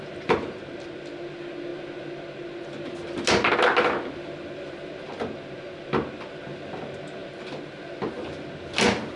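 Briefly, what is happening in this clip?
Table football play: sharp knocks of the hard ball striking the plastic players and the table, with clacks of the rods.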